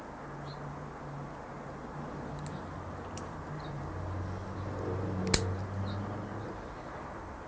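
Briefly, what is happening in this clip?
Milwaukee 7-in-1 high-leverage combination pliers stripping and cutting 14-gauge solid wire: a few sharp clicks as the jaws snap through the wire.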